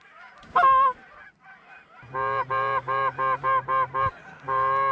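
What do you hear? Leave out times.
Canada geese honking: first a quick run of calls.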